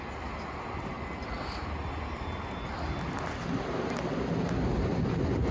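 Steady low rumble of city traffic with wind on the microphone, slowly growing louder toward the end.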